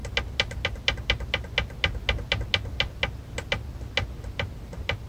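Quick, faint clicks of the ProtoThrottle's Menu push button being pressed over and over to step through its function-configuration screens, about four a second, then slower and further apart until they stop about five seconds in.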